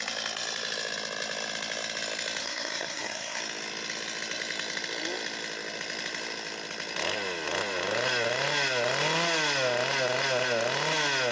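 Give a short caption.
Small two-stroke chainsaw engine idling.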